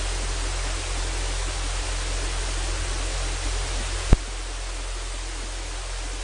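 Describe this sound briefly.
Loud, steady hiss with a low hum underneath: noise from the live camera's microphone or audio line rather than any sound in the room.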